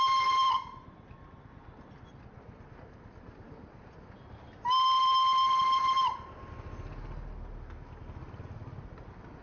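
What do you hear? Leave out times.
Steam whistle of the Darjeeling Himalayan Railway locomotive sounding in four long, steady, single-pitch blasts.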